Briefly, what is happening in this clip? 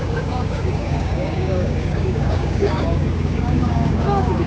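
Busy city-street ambience: a steady low traffic rumble with scattered voices of people passing nearby.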